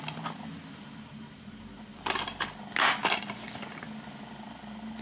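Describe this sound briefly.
A plastic DVD case in its shrink-wrap handled and turned over in the hands. It gives a few soft taps and sharp plastic clicks.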